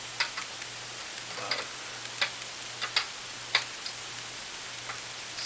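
Light, irregular clicks and taps of a small tool and fingers on the plastic parts of a Visible V8 model engine as its cylinder-head nuts are tightened down, about ten in all, over a low steady hum.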